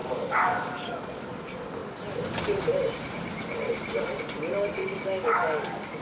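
Eurasian collared doves cooing: low, soft notes repeated in short phrases.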